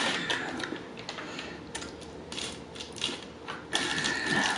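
Close-miked chewing of a soft pretzel: a run of small wet clicks and smacks from the mouth, loudest right at the start.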